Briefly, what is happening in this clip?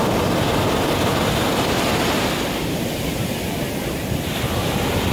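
Sea waves breaking and washing up a sandy beach in a steady rush.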